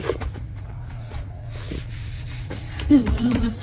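Rustling and soft low thumps as a handheld phone is jostled and moved about, over a steady low hum, with a brief vocal sound about three seconds in.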